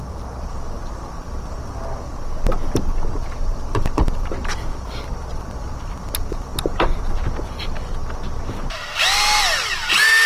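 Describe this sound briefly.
Power drill spinning a fine bit to clear hardened clear coat out of a lure's line tie eye.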